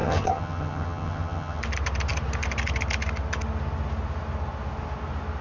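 Bus engine running with a steady low hum, heard from inside the passenger cabin. A single click comes just under half a second in, and a burst of rapid clicking about one and a half seconds in lasts roughly a second.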